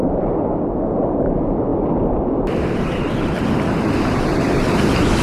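Whitewater rapids rushing loudly and steadily around a kayak as it runs big standing waves. About halfway through the sound suddenly turns brighter and hissier.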